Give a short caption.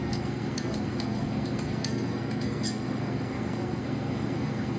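A metal spoon clinking against a ceramic coffee mug a handful of times, in scattered light taps. A steady low appliance hum runs underneath.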